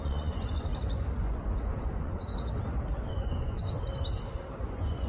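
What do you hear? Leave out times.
Small songbirds chirping, many short falling notes repeated again and again, over a steady low rumble, with scattered short scratchy rustles.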